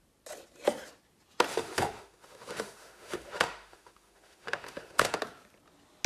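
About ten sharp, irregular plastic clicks and knocks from the white plastic body and front cover of an Envirovent Silent 100 bathroom extractor fan. They come as the cover's release dot is pressed and the front cover is worked loose by hand. The fan is not running.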